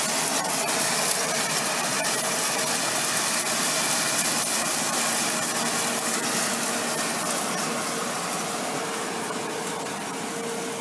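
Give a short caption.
Tractor-pulled Amadas 2110 peanut combine and its John Deere tractor running steadily while picking up a windrow of dried peanut vines.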